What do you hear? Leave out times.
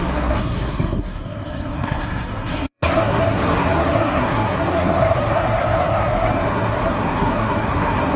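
International DT466 7.6 L inline-six turbo diesel of a dump truck running steadily, heard across several cut-together shots.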